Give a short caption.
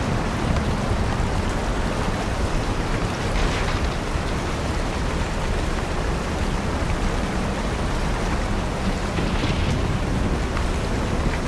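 Steady rain falling, an even hiss with a few brief swells of louder spatter.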